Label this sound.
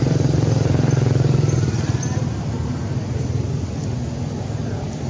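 vehicle engine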